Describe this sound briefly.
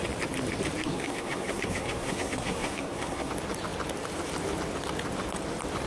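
Guinea pigs chewing clover.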